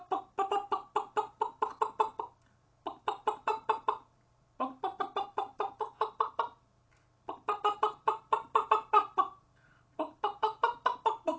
Sound effects > Animals
TOONAnml-Blue Snowball Microphone, CU Chicken, Comedic, Cluck, Human Imitation Nicholas Judy TDC
A comedic chicken cluck. Human imitation.
Blue-brand, Blue-Snowball, chicken, cluck, comedic, human, imitation